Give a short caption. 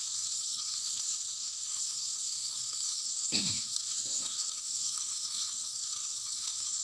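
Masala-coated whole fish frying on a flat iron griddle over a wood fire, sizzling with a steady high hiss.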